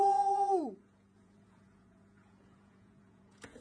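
A man's high, held "Ooh!" of mock surprise, steady for about a second and then dropping in pitch as it fades, followed by only a faint steady hum.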